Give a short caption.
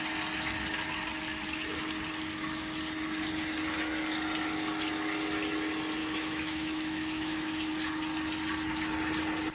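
Flake ice machine's ice generator running: a steady rush of water flowing over the evaporator drum, with a steady hum from the machine underneath.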